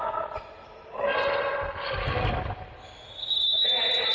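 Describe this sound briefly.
Voices calling out in a sports hall during a handball match, with a handball bouncing on the court.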